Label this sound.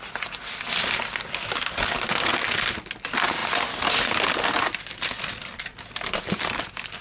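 paper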